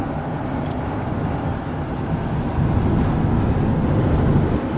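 Steady road noise inside a moving van's cabin, tyres and engine on the highway, swelling louder about three seconds in for a second or two.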